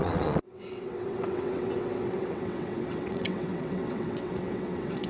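Outdoor background noise cuts off abruptly under a second in, giving way to indoor room tone with a faint steady hum. In the second half come three pairs of light computer-mouse clicks, each a press and release.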